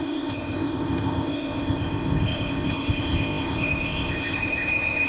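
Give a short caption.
Diesel locomotive running under load as it pushes a snowplow through drifts.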